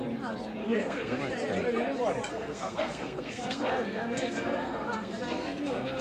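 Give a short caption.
Busy restaurant ambience: many diners talking at once in English, a dense steady babble of overlapping conversation in a large room. Short clinks of dishes, cutlery or glass come through now and then.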